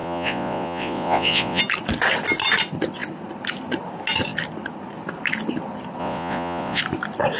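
A man chewing and biting chicken adobo with rice close to the microphone: irregular sharp wet mouth clicks, busiest about one and a half seconds in and again near the end.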